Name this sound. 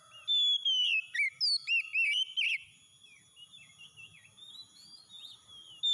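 magpie-robin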